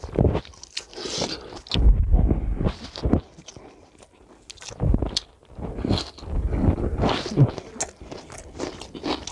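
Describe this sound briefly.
Chewing and wet mouth sounds of mutton curry and rice being eaten by hand, with fingers mixing rice and gravy on a steel plate, in irregular bursts.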